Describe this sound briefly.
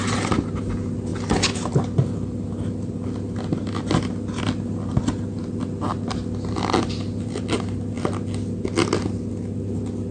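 Printed paper diorama pieces being handled: scattered rustles, crinkles and light taps of card.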